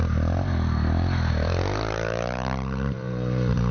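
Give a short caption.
Pit bike engines revving and easing off as riders ride a dirt-track turn.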